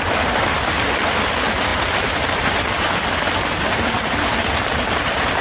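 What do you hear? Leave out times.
Steady rain falling on the plastic sheeting of a makeshift shelter.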